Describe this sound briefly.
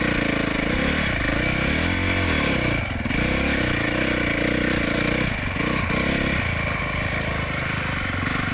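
Honda dirt bike engine revving up and down again and again as it is ridden over rough single track, heard from the rider's helmet.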